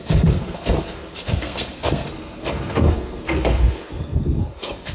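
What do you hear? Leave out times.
Footsteps climbing the last few carpeted stairs and walking onto a hardwood floor.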